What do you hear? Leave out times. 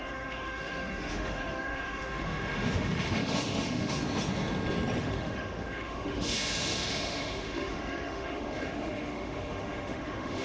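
Loaded freight gondola cars rolling past close by, their steel wheels clattering and rumbling along the rails, with a thin, steady high ringing tone above the rumble.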